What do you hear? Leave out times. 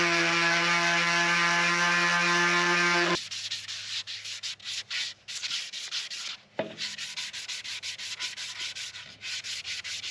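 MIG welder arc in two runs over a steady hum.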